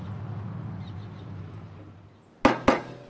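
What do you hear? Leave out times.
Hammer driving nails into the glued wooden strips of a birdhouse base.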